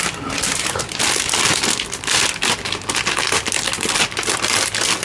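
Clear plastic bags crinkling as hands handle plastic model-kit runners and slide them out of their bags. A single sharp click of plastic about halfway through.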